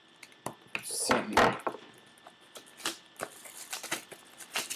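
Handling noise on a wooden table: scattered knocks and taps, with a short rustling stretch about a second in, as the camera and the card boxes are moved about.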